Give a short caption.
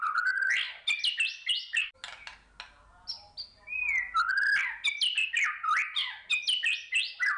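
White-rumped shama singing: a fast, varied stream of loud whistled phrases and chattering notes.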